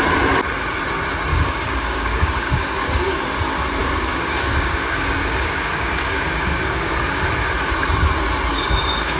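Steady, low background noise with a faint rumble and no distinct events. The level drops slightly under half a second in, at a cut.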